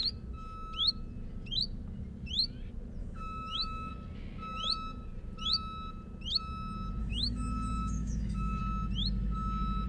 Unnamed Road, Malton, UK - chiffchaff and tractor ...
chiffchaff and tractor ... chiffchaff call ... juxta-positioned with the mating call of a reversing tractor ... loading bales onto an articulated lorry in the middle of a field ...